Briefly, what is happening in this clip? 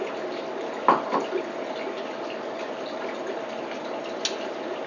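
A steady rushing background noise with a few faint clicks.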